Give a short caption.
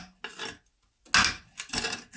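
WD-40 aerosol sprayed in short hisses through its straw onto rusted metal parts, with small metallic clicks and knocks between the sprays.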